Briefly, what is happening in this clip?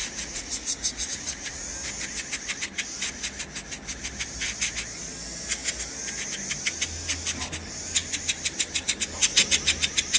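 Podiatry nail drill spinning a sanding disc, touched against the toenails in quick repeated strokes.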